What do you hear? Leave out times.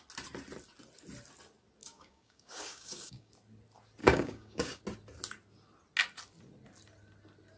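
Close-miked chewing and crunching of a meal of rice, meat, fried potatoes and radish pickle, with irregular wet mouth clicks and smacks, picked up by a clip-on microphone on the eater's chest.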